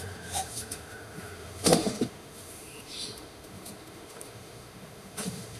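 Light clicks and taps of small parts being handled on a wooden model RC truck chassis, with one louder knock about two seconds in.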